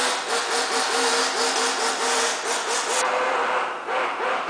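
Scratchy rubbing or scraping by hand in quick back-and-forth strokes: a rasping noise with squeaky tones, which stops about two and a half seconds in and is followed by a few shorter strokes.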